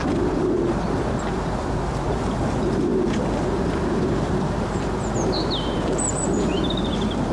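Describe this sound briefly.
Wild birds calling.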